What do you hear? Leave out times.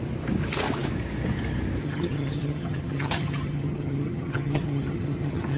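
Steady low drone of a running motor, with scattered sharp knocks and clicks as an outrigger fishing boat and its gear are handled.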